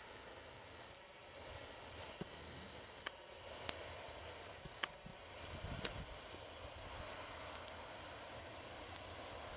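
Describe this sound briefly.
Steady, high-pitched chorus of night insects shrilling without a break, with a few faint clicks.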